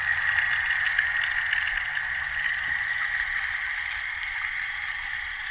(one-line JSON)
{"title": "SHOUT Park, South Haven, Michigan, USA - SHOUT Park", "date": "2021-07-22 14:14:00", "description": "Hydrophone recording in Black River captures passing boats", "latitude": "42.41", "longitude": "-86.27", "altitude": "176", "timezone": "America/Detroit"}